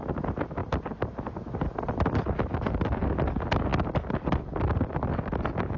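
Wind buffeting the microphone of a moving vehicle, a loud steady rumble with vehicle road noise underneath and frequent irregular crackling pops.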